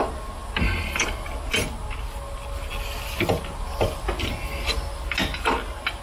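Steel three-point hitch parts clinking and knocking as the lower-link cross shaft and its collars are worked into the holes in a Kubota BX25D's rear frame: several sharp metal clicks at irregular intervals, the loudest about one and a half seconds in.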